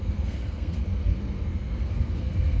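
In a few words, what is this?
rumble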